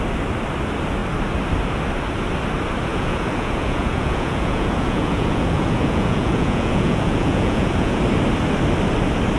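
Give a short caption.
Ocean surf breaking on a sandy beach: a steady rush of waves with slow, gentle swells in level.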